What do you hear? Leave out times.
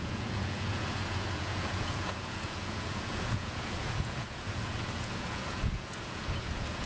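Summer thunderstorm.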